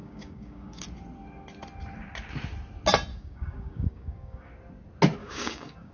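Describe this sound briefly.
Knife clicking and scraping against a raw oyster shell as it is pried open.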